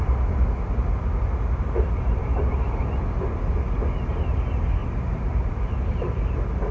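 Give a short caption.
Freight train rolling past: a steady low rumble with scattered clicks and rattles from the wheels and cars.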